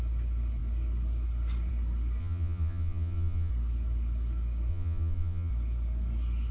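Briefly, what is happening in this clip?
A steady, unchanging low rumbling hum.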